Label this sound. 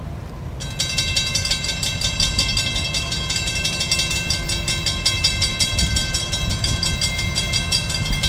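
crossing bell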